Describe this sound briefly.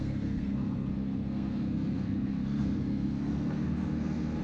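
ATV engine running under way, its pitch rising and falling with the throttle.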